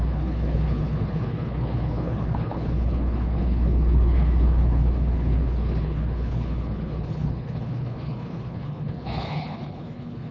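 Low engine-like rumble with a steady hum above it, swelling to its loudest around the middle and dropping away about seven seconds in; a brief clatter about nine seconds in.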